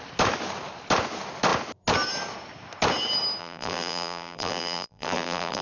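Glock P80 9mm pistol being fired: about a dozen shots in quick strings, each with an echo trailing off. A high metallic ringing follows several of the shots.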